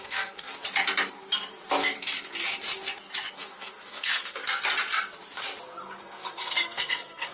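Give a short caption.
Tiling hand tools clinking, tapping and scraping on hard surfaces.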